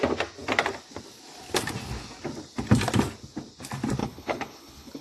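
Screwdriver tightening a hose clamp on a hose over a barbed fitting, with irregular bursts of scraping, clicking and knocking as the tool and the fitting are worked by hand.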